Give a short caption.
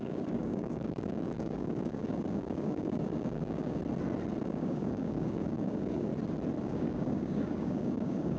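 Cabin noise of a Boeing 737-800 rolling out on the runway after touchdown.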